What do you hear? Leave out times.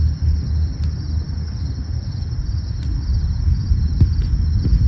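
Uneven low rumble of wind on the microphone, with a steady high insect trill running through it.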